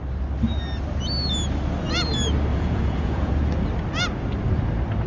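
Birds calling: a few short, high-pitched calls, the loudest about two seconds in and another about four seconds in, over a steady low rumble.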